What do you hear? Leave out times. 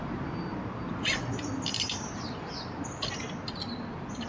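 Birds chirping in short, high, quick calls throughout.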